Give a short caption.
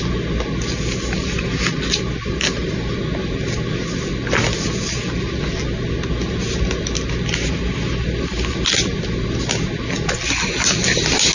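A toy's packaging wrapper being picked at and peeled off by hand.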